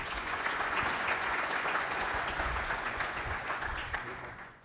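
Audience applauding, a dense patter of many hands clapping that tapers off and is cut off abruptly near the end.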